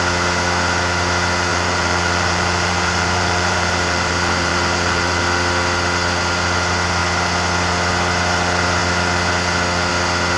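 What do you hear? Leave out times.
Amphibious microlight trike's engine and pusher propeller running at a steady cruise in flight, a constant drone with no change in pitch, over a rush of air.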